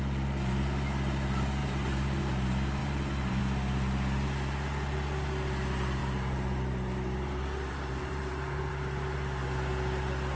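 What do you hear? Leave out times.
Steady diesel engine sound, the simulated engine of an RC compact track loader, shifting slightly in pitch a couple of times.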